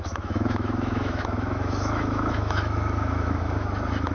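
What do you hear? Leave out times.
Suzuki DR-Z400S single-cylinder four-stroke engine running steadily while the bike is ridden over rocky single-track, with scattered clicks and knocks.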